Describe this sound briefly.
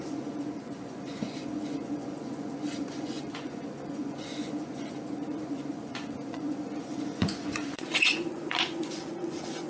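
Scattered sharp knocks and taps of plastic cutters and hands on a wooden board while cutting fondant.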